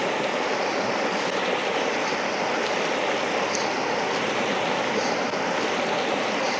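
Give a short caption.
Shallow mountain stream running over a stony bed, a steady rushing.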